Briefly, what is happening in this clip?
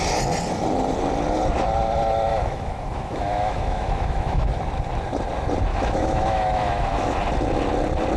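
Dirt bike engine running under way, revving up and easing off several times in rising and falling sweeps, over a heavy low wind rumble on the microphone.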